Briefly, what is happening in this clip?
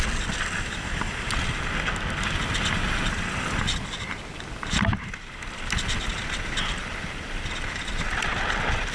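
Mountain bike riding fast down a dusty dirt trail: a steady rumble of tyres on dirt, wind on the microphone and the bike's rattle, broken by four sharp knocks as the bike hits bumps.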